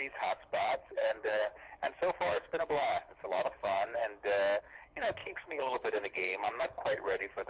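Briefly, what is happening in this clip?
Continuous speech from a radio interview, with no other sound.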